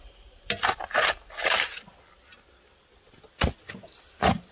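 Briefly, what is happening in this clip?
A run of sharp knocks and clacks.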